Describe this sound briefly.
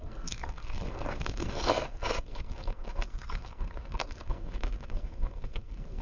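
Close-miked biting and chewing of a steamed meat-filled dumpling, with short wet mouth clicks and smacks.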